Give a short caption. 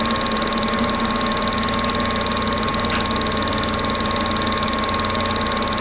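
Film projector running steadily: an even mechanical whir with a steady high tone over it.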